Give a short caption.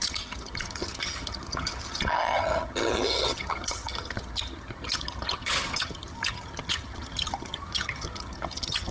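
Close-up eating sounds of stir-fried snails in the shell: a steady run of small clicks and chewing as the shells are handled and the meat eaten.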